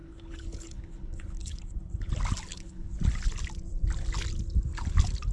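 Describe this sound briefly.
Shallow water splashing around a beached shark's tail at the shoreline.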